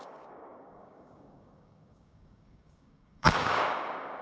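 A single pistol shot about three and a half seconds in, followed by a long echo fading away through the woods; the tail of an earlier shot is dying away at the start.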